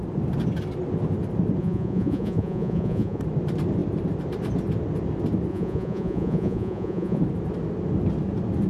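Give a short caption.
Inside the cabin of a JR Hokkaido 789 series electric limited express train running at speed: a steady rumble of wheels and motors on the track.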